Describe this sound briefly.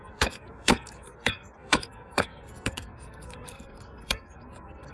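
Hatchet hewing a split wooden blank held upright on a log, roughing out a spatula.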